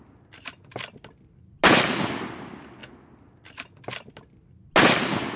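Two .223 Remington shots from a CZ 527 bolt-action carbine, about three seconds apart, each followed by a long fading echo. Pairs of small clicks from the bolt being worked come before each shot.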